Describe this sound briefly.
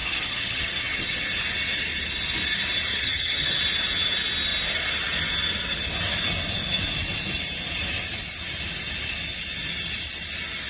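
Freight tank cars and covered hoppers rolling slowly past with a continuous high-pitched squeal of several steady tones over a low rumble. The uploader suspects the train's brakes were left applied and dragging.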